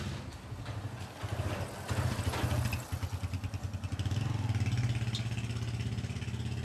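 A motor vehicle engine running close by with a steady low hum, getting louder and rougher for a moment about one and a half to two and a half seconds in.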